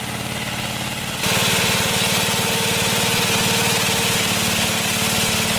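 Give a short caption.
Small petrol engine of a Westermann ride-on cleaning machine running steadily at working speed.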